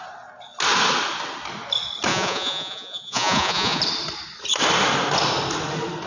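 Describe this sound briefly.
Badminton doubles rally.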